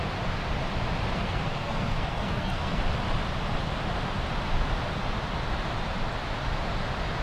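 Sea surf breaking and washing onto a sandy beach, a steady rushing with a gentle rise and fall, with wind buffeting the microphone as a fluttering rumble underneath.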